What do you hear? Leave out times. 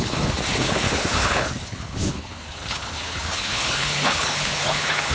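Dacia Duster's engine working under load as the SUV crawls through a deep dirt rut, its wheels spinning and flinging loose dirt.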